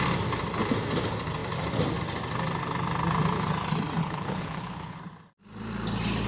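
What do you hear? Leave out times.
JCB backhoe loader's diesel engine running and working under load, rising and easing in strength as the front bucket pushes and levels dirt.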